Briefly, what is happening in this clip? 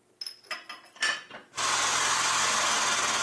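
A few metallic clinks as steel parts are set in a hydraulic shop press.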